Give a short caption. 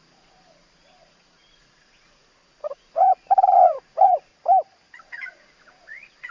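Spotted dove giving its territorial calling coo.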